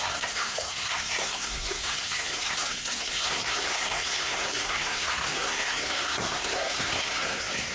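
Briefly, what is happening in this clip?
Tap water running and splashing onto live land crabs and the concrete sink as they are washed, a steady rushing hiss.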